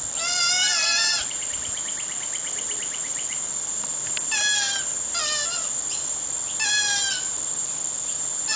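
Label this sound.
cuckoo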